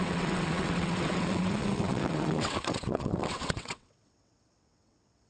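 Quadcopter's electric motors and 9-inch props running with a steady hum and rushing air, then, a little under three seconds in, a rapid clatter of props striking grass and brush as it crashes. At about four seconds the motors cut off suddenly, leaving only a faint hiss.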